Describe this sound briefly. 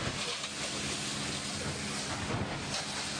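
Boat engine running steadily.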